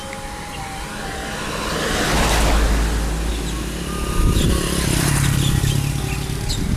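A motor vehicle passes close by on the road: its engine and tyre noise swell to a peak about two and a half seconds in, peak again around four and a half to five and a half seconds in, then fade.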